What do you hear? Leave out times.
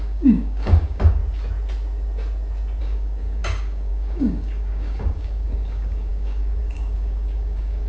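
Dishes and utensils knocking and clinking on a dining table while people eat.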